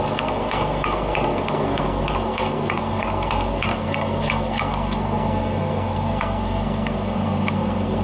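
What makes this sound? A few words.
washers and nuts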